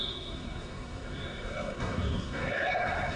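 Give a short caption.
Volleyball rally in a sports hall.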